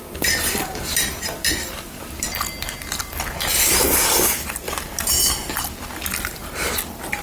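Metal chopsticks and spoons clicking and clinking against brass bowls during a meal, with eating noises, chewing and a slurp from a bowl, louder around the middle.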